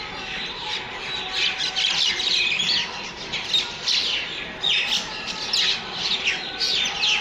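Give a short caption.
A chorus of many small birds chirping and twittering without pause, dense overlapping short high calls with a few longer, lower held notes beneath.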